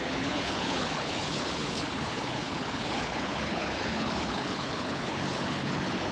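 Steady rain with traffic hissing past on wet city streets, an even wash of noise that grows louder briefly near the end.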